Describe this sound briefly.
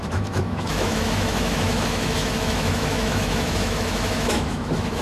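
Leather being rubbed and scraped with a hand tool and cut leather pieces shuffled on a workbench: an uneven rustling and scraping with scattered light clicks. A steady machine hum runs underneath.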